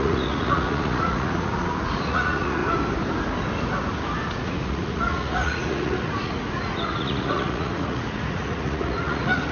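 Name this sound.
goose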